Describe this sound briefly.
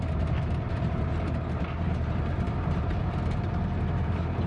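International 844S tractor's diesel engine running steadily, heard from the cab, its note changing abruptly a few times.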